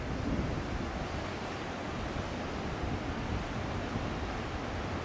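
Heavy surf breaking on rocks below, a steady rushing wash of noise, with some wind on the microphone.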